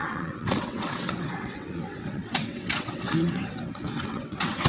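A paperboard fast-food burger box being handled and opened by hand: a few scattered taps and scrapes, then denser rustling of the cardboard and paper from about four and a half seconds in.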